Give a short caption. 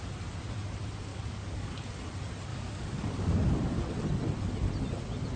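Heavy downpour with a steady hiss of rain and rolling thunder.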